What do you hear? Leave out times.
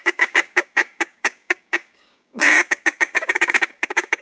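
Duck call blown in a feed call.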